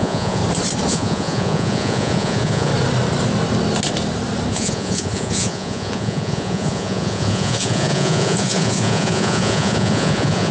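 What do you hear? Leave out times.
Spring-loaded desoldering pump snapping with repeated sharp clicks as solder is sucked off the amplifier's power transistor pins. A low rumble swells and fades underneath.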